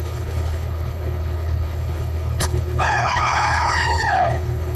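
A rooster crowing once about three seconds in: a single call of about a second and a half that falls in pitch at its end, over a steady low hum.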